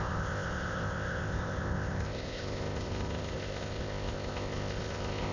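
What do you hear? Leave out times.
Pressure washer running steadily.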